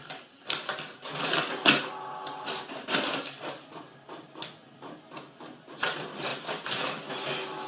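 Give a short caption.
Inkjet printer printing a page. The print head shuttles back and forth in quick, evenly spaced strokes.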